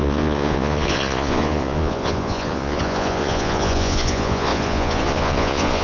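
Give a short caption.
Wind rumbling on the microphone over water sloshing around a stand-up paddleboard, with a few brighter splashes of paddle strokes.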